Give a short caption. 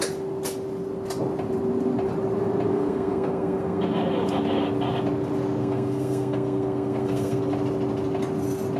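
Kintetsu route bus running through city streets, heard from inside the cabin at the front: engine and road noise with a steady whine throughout.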